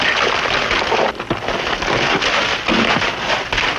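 Frozen ice being dug and scraped loose from a wall of packed cartons: a busy run of irregular crunches and crackles as chunks break away.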